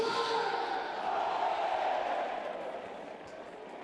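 Football stadium crowd noise: a broad hum of many fans' voices, with a brief louder shout just after the start, dying away toward the end.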